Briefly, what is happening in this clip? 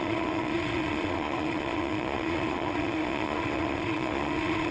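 A Kawasaki sportbike's engine pulling a steady high note at about 250 km/h under heavy wind rush.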